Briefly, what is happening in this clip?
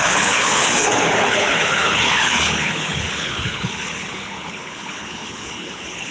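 Street traffic.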